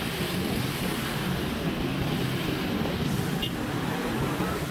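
Steady traffic noise in slow, congested traffic: a motorcycle engine running low among creeping cars.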